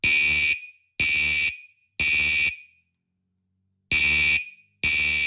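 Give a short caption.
Gentex fire alarm horn strobe sounding in the temporal-3 evacuation pattern.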